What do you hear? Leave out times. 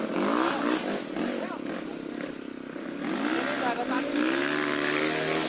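Trail-bike engines revving up and down again and again as the bikes are worked through deep mud, with voices shouting.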